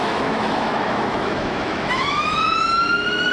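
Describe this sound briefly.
Fire engine pulling away with its engine running.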